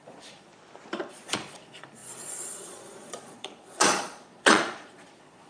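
Light clicks and knocks from a miter saw and its plywood fixture being handled, with wood set against it. Two louder, sudden knocks come about three and a half seconds in and again half a second later.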